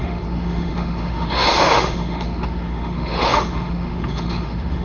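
Two loud slurps of instant cup-noodle ramyeon eaten with chopsticks, one just under two seconds in and another about a second and a half later, over a steady low hum.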